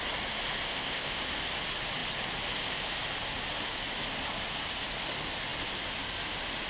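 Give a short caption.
Small waterfall tumbling down rocks, a steady, hissing rush of water.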